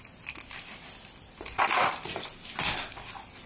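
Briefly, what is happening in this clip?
Plastic toy cars being picked up and handled: rustling and light knocks.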